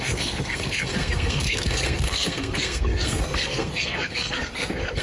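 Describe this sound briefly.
Calves sucking and slurping milk from the rubber teats of a plastic multi-teat calf milk feeder, in irregular bursts over a low rumble.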